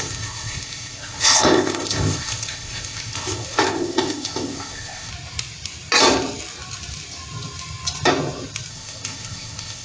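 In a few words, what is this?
spatula on wok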